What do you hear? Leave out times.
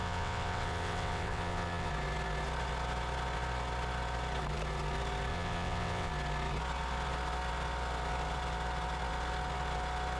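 Small gas engine of a 32-ton log splitter running steadily.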